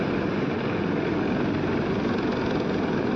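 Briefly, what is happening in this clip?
MH-53E Sea Dragon helicopters, their three T64 turboshaft engines and seven-blade main rotors, making a steady heavy drone that grows louder as they come closer.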